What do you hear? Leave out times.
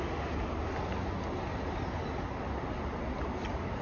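Loud, steady low rumble of outdoor street noise, with no distinct events standing out.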